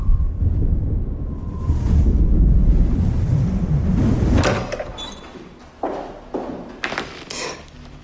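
Low, steady wind noise that cuts off suddenly with a sharp knock about four and a half seconds in, followed by a few short thuds and rustles near the end.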